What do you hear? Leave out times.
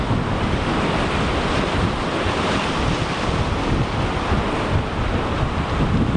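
Surf breaking and washing against the boulders of a rock jetty, with strong wind buffeting the microphone.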